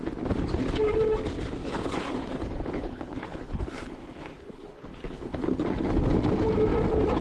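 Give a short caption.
Electric mountain bike ridden fast over a rough, rocky trail: tyres rumbling and crunching over stones and the bike rattling, with the motor's pitched hum swelling and fading several times.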